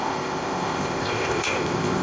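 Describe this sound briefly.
A low mechanical hum, like an engine, that fades in and grows steadily louder.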